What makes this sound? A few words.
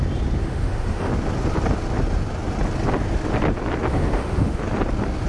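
motorcycle wind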